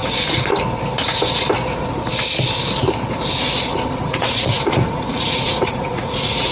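Crushed Orbeez water-bead gel squishing and crackling as it is pressed out through a plastic press, in repeated soft wet crunches, with a few small plastic clicks.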